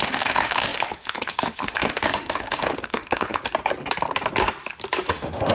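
Thin clear plastic bag crinkling and crackling in the hands, a dense run of sharp crackles as a small toy piece is worked out of it, stopping near the end.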